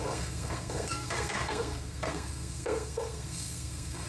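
Metal spoon stirring spices into oil and browned onions in a metal cooking pot, scraping and clinking against the pot's side, with a faint sizzle from the hot oil. A few sharp clinks stand out, the loudest about three seconds in, over a steady low hum.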